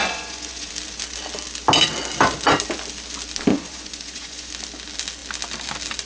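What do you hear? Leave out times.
Diced chicken and dried chilies sizzling in a hot non-stick frying pan.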